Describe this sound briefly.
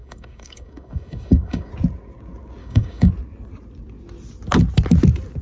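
Scattered knocks, clicks and rustles of a phone being handled and set in place.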